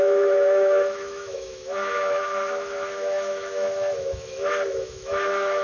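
Steam locomotive Dixiana's chime whistle blowing a loud chord of several notes in four blasts: long, long, short, long. That is the standard whistle signal for approaching a road crossing.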